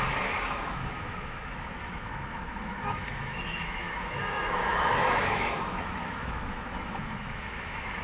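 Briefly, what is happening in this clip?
Road traffic: a steady low rumble of engines and tyres.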